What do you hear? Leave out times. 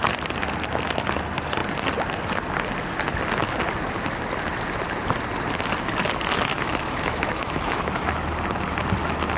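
Steady rushing noise of water in a flood, with a low steady hum underneath through much of it.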